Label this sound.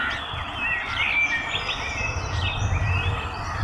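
birds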